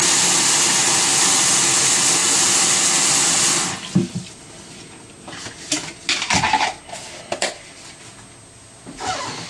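Kitchen tap water running into a plastic cup of soaking sprouting seeds, shut off suddenly about four seconds in. After that come faint scattered clicks and knocks as the cup is handled.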